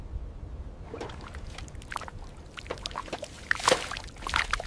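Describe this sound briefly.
Water pouring and dripping off a rusted tank hull into swamp water.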